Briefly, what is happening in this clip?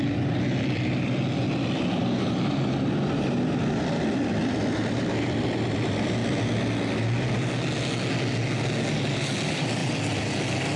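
Vintage racing hydroplanes' Allison V-12 aircraft engines running at speed, a steady drone whose pitch wavers up and down, with the hiss of spray.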